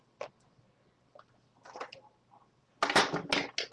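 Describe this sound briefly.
Small plastic makeup containers clicking and clattering in irregular bursts as they are rummaged through by hand, in search of a lip gloss.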